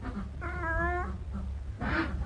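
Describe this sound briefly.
Domestic cats yowling at each other while squaring off, the drawn-out calls of a territorial standoff. Several short yowls.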